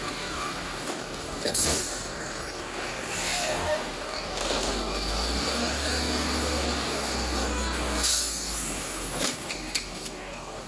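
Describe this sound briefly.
Automated side-loader garbage truck working a cart pickup.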